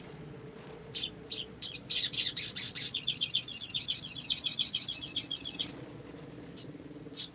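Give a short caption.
Olive-backed sunbird (sogon) singing.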